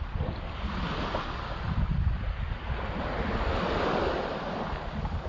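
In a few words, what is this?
waves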